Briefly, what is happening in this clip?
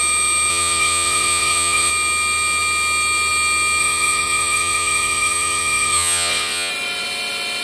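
Deckel-Maho DMU 80 T machining center's spindle running at speed with a steady high whine.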